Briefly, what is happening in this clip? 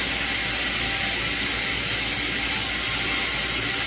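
Sawmill band saw cutting lengthwise through a sugi (Japanese cedar) log: a loud, steady, high hissing whine of the blade in the wood, with the carriage machinery running under it.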